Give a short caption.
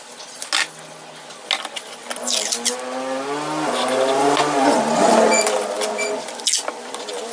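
Masking tape being pulled off its roll.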